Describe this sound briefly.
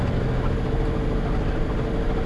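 Diesel engine of a heavy truck-and-trailer running steadily under load up a gravel road, heard from inside the cab with tyre and gravel noise.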